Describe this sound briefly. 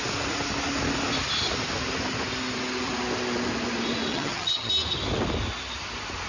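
Busy street traffic with car horns honking.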